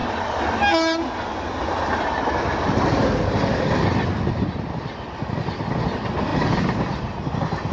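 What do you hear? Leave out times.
Passenger coaches of an Indian Railways express passing close at speed, with a fast, loud clatter of wheels over the rail joints.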